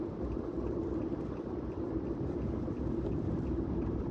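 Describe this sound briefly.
Steady road and engine noise inside a moving car's cabin, tyres running on a wet road: a low rumble with a steady hum.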